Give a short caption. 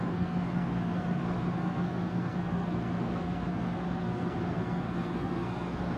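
Small petrol generator engine droning steadily at constant speed, a loud low hum that holds the same pitch throughout.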